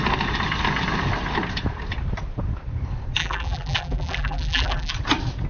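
Steady low wind rumble on the microphone at a sailboat's bow, with a run of sharp clanks and rattles in the middle from the anchor windlass and chain as the anchor is readied to drop.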